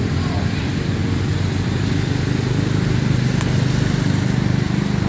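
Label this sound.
road traffic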